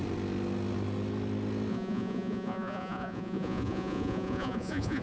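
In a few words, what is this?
motorcycle engine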